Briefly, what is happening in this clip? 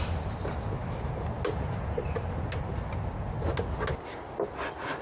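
Handling noise.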